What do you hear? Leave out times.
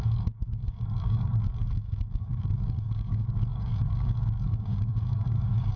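Wind buffeting the microphone of a camera on a moving road bike: a steady low rumble, with tyre and road noise beneath it.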